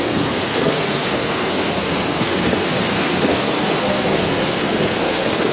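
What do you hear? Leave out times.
Sulphur hot spring water cascading over rocks into a pool: a steady, even rush of falling water.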